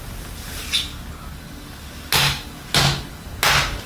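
Three short, sharp knocks, evenly spaced about two-thirds of a second apart, in the second half, over a low steady room hum.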